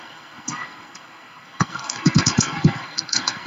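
Computer keyboard typing: separate key clicks, a few scattered at first, then a quick run of keystrokes in the second half.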